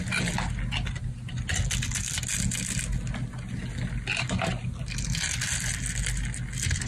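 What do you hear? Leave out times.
Dry bar soap being cut with a knife blade, crunching and crackling as small cubes snap off a grid-scored bar.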